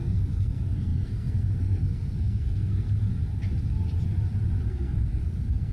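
Steady low rumble of a busy exhibition hall, with indistinct crowd voices faintly mixed in.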